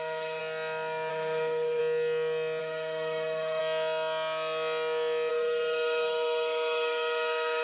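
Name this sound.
tornado siren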